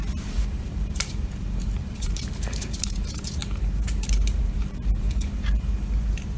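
A kitten suckling at a small feeding bottle: a scatter of sharp little wet clicks over a steady low hum.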